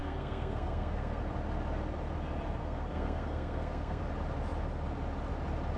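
Fire engine's diesel engine running at low speed with a steady low rumble as the truck rolls slowly forward and turns, no siren.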